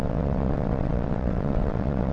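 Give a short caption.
Motorcycle engine running steadily at highway cruising speed, with wind rushing over the microphone.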